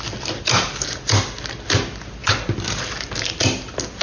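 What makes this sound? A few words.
slime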